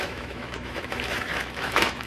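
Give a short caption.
Plastic bag of shredded coleslaw crinkling and rustling as a hand pushes a paper towel down inside it.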